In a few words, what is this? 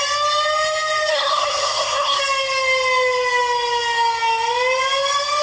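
tornado siren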